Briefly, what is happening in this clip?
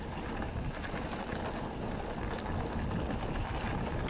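Mountain bike ridden fast down a dirt singletrack: knobbly tyres rolling over dirt and stones, with the bike rattling and knocking over bumps.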